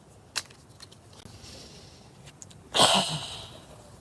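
A person sniffing a freshly opened deck of playing cards to take in the new deck smell: one loud sniff about three seconds in, after a faint click from handling the card box.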